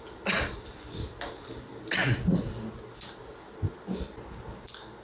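A man's short breathy huffs through the mouth or nose, a few of them spaced apart, with a couple of sharp clicks and low knocks from handling the phone in between.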